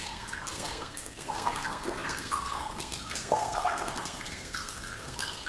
Montagnole, France - Quiet atmosphere into the underground mine
Into an underground cement mine, drops are falling into a large lake. It makes a quiet and pleasant sound, with a few reverb as it's a quite big room.
6 June